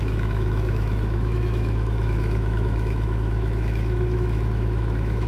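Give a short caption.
Farm tractor engine running steadily, heard from the driver's seat while the tractor is driven.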